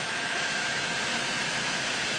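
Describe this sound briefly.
Wood sawdust making machine, a log crusher that combines a chipper and a hammer mill, running loaded as it grinds wood into fine sawdust: a loud, steady rushing noise with a faint whine.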